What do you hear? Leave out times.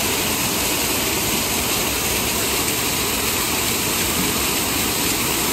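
Steady rushing of water falling down a mountain waterfall, an even hiss with no breaks.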